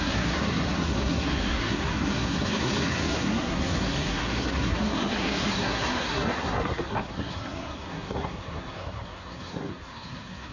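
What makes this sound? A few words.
freight train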